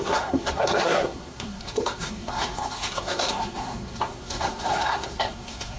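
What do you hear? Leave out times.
Someone rummaging through belongings on a shelf.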